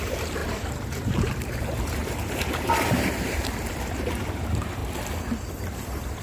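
Wind buffeting the microphone, a steady low rumble, over small waves lapping against the rocks of a seawall.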